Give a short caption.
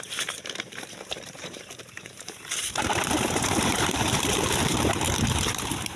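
Racing pigeons released from a plastic carrying crate.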